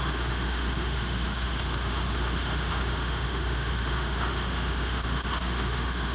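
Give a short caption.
Steady low background hum.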